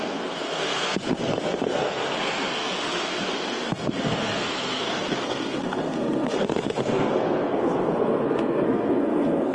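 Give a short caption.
Fireworks display: a continuous barrage of shell bursts, many sharp bangs in quick succession over a constant crackling roar, with hardly a gap.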